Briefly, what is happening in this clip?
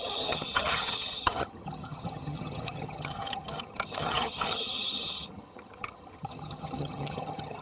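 Scuba diver breathing through a regulator underwater.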